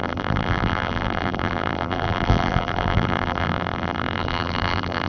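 Radio-controlled model heavy-haul truck standing with its engine sound running: a steady low diesel-like rumble, with a brief faint tone about halfway through and a higher one near the end.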